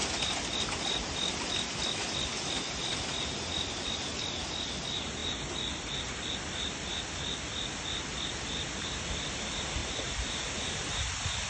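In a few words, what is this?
insect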